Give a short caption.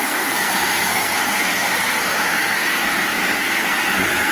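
Steady rush of a rocky mountain stream, water spilling over small cascades between boulders.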